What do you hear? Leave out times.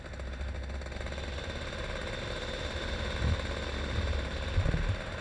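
Paramotor engine and propeller running in flight, with wind buffeting the microphone.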